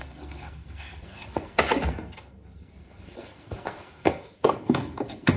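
Footsteps and several sharp knocks and thumps, a cluster about one and a half seconds in and a quicker run of four or five near the end, over a low steady hum.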